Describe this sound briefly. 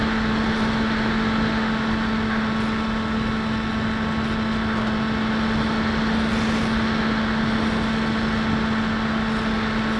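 Electric outrunner motor and 8x6 propeller of a Bixler 1.1 foam RC plane running at a steady throttle, a constant unchanging drone, with wind rushing over the onboard camera.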